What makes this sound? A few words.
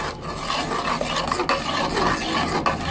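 stirring pot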